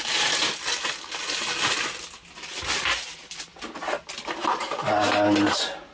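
Plastic packaging bag crinkling and rustling as parts are unpacked from a cardboard box, with two sharp knocks and a short squeak near the end.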